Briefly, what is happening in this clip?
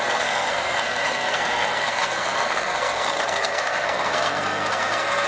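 CRDi diesel engine idling with a steady, high-pitched whirring noise from its belt-driven pulleys, heard up close at the drive belt.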